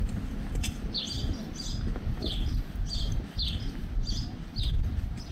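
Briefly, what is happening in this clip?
A small bird chirping over and over.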